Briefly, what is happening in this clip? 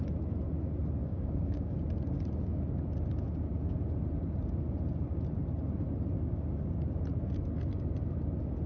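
Steady cabin noise of a Boeing 737-900ER at cruise, the even rush of airflow and its CFM56 engines heard inside the cabin.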